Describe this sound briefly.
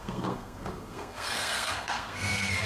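Wooden frame battens knocking and sliding against each other on a workbench.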